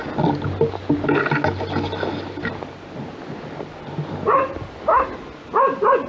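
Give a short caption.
Mixed-breed tracking dog barking at a wounded wild boar it is holding at bay.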